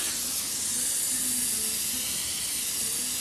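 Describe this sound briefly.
Aerosol can of brake cleaner spraying in one long continuous hiss onto a freshly machined clutch flywheel to wash off its anti-rust coating.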